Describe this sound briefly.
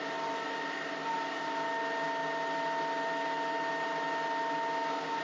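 Single-jet, vertical-axis Pelton turbine with its directly coupled permanent-magnet synchronous generator running steadily under load, delivering about 1.2 kW. It makes a steady whine of several fixed tones over an even hiss.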